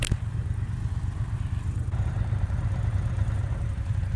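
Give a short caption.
Triumph Bonneville Speedmaster 1200 parallel-twin engine idling steadily at a standstill, a low rumble.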